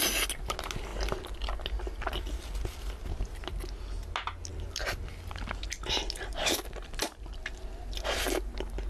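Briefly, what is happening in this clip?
Close-miked chewing and biting of spicy braised pork knuckle: a run of short, irregular mouth sounds with a few longer ones.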